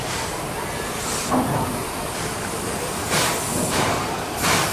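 Steam hissing from a C11 steam tank locomotive dressed as Thomas the Tank Engine. A steady hiss runs throughout, with louder spurts about a second in, between three and four seconds in, and again near the end.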